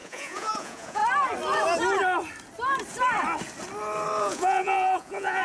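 Several people shouting encouragement in quick, overlapping calls during a tug-of-war pull.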